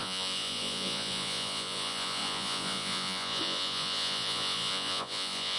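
Band saw resawing river red gum into slats: a steady hiss of the blade running through the timber, with a short dip about five seconds in.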